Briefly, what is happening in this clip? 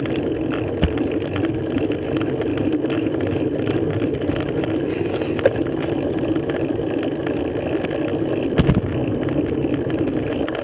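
Steady wind and tyre noise from a road bike moving along tarmac, picked up by a handlebar-mounted action camera: a constant rushing hum. A few brief knocks stand out.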